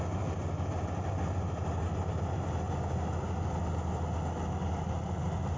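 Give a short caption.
Kartaar 4000 combine harvester running while harvesting.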